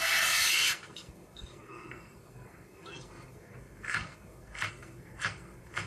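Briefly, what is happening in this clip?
A chef's knife slicing fresh ginger into thin strips on a plastic cutting board.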